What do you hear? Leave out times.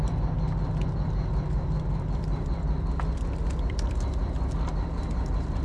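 Fishing boat's engine running steadily: a low, even rumble with a fast regular beat.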